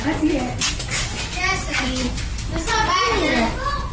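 Children's voices and chatter from people close by, with no clear words.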